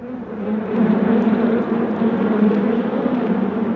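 Steady buzzing hum of a mass of honeybees, fading in just after the start.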